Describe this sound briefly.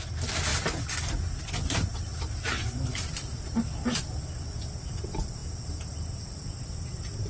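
Steady high insect chirring.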